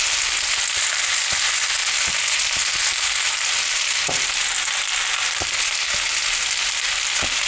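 Tandoori chicken pieces sizzling steadily as they fry in a nonstick frying pan, with a few short clicks as metal tongs lift out the green chillies and turn the chicken.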